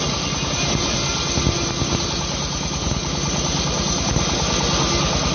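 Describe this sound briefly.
Homemade band sawmill running steadily, its blade ripping hard jowar wood into boards; the hiss of the cut comes in over the machine's drone in two long passes.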